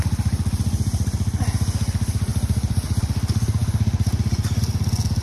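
Four-wheeler (ATV) engine running steadily with a fast, even, low thrum.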